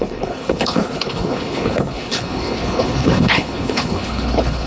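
Handling noise from the boat's cockpit glazing and fittings: scattered light clicks and knocks, a sharp knock about two seconds in and a brief scuffing sound about a second and a half later.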